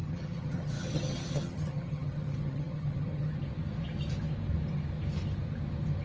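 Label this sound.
water tap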